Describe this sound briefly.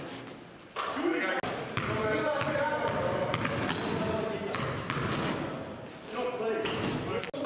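Live sound of an indoor basketball game in a gymnasium: a basketball bouncing on the court floor with other short knocks, under players' and onlookers' indistinct voices and calls.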